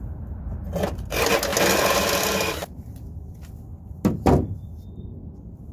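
Cordless drill with a step bit running for about a second and a half, grinding through the last of a switch hole. A single sharp knock follows a couple of seconds later.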